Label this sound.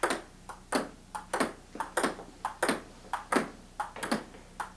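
table tennis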